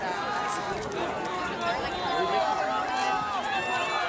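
Crowd of track-meet spectators talking and calling out, many voices overlapping at once.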